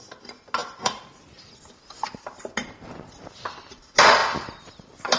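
Stainless steel mixing bowl clanking and knocking as it is handled and seated on a KitchenAid stand mixer. Scattered light knocks build to a loud ringing clank about three and a half seconds in and another a second later.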